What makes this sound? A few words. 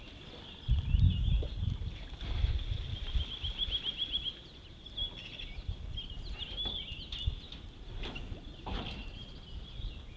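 bear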